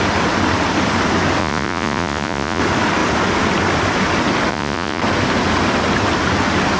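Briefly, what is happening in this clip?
Mountain stream rushing steadily over a small cascade and rocky riffles, an even continuous splashing hiss.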